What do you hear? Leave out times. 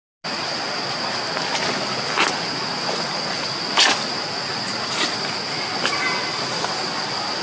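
Insects droning steadily at a high pitch, with a few sharp clicks or snaps.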